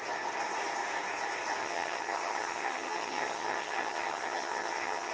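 Studio audience applauding: a steady, dense clapping, heard through a television's speaker.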